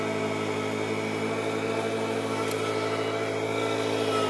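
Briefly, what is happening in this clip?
An engine running steadily at constant speed, a continuous hum made of several steady tones that holds the same level throughout.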